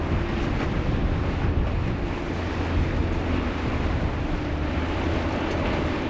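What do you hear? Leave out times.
Wind buffeting the microphone in gusts over the steady rush of surf and breaking waves.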